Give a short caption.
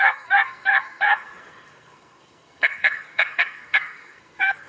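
Turkey yelping.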